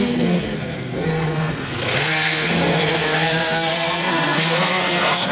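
Quad ATV engines revving on a dirt track, rising and falling in pitch as the throttle opens and closes. They ease off about a second in and pick up loudly again about two seconds in.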